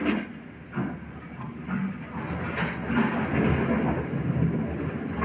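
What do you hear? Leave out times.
SANY excavator running and working its bucket through broken quarry rock, with the scrape and clatter of stones.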